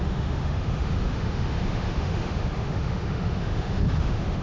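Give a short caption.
Rushing, churning water from a dam's open spillway gates.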